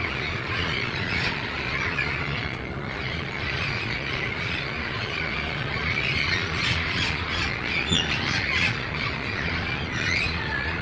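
A large flock of wild parrots squawking and screeching in a dense, steady chorus of many overlapping calls.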